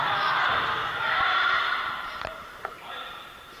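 Several voices shouting and calling over each other in a reverberant sports hall, fading after about two seconds. About two and a half seconds in comes one sharp smack of a ball, with a fainter knock just after.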